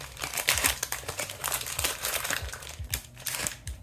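Foil wrapper of a hockey card pack crinkling and rustling in irregular crackles as it is opened by hand.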